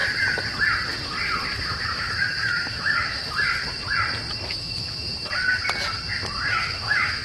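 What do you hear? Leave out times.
Birds chirping continuously in quick runs of short repeated notes, over a steady high-pitched insect drone.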